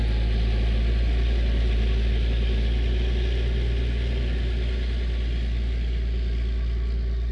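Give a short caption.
Case IH 9380 QuadTrac's six-cylinder 14-litre Cummins diesel running with a loud, steady low drone.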